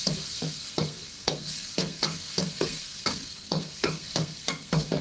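Minced garlic sizzling in hot oil in a wok while a metal wok spatula scrapes and knocks against the wok about three times a second, each stroke ringing briefly.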